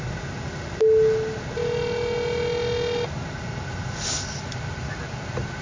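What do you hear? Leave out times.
Outgoing phone call ringing through the car's speakers.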